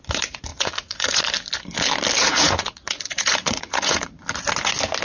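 Foil wrapper of a hockey card pack being torn open and crinkled by hand, in uneven crackling spurts with short pauses.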